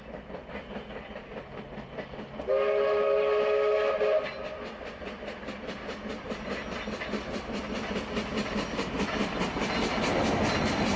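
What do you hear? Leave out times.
Baldwin-built AC16 class 2-8-2 steam locomotive running past with a rapid, even beat that grows louder as it nears and passes close.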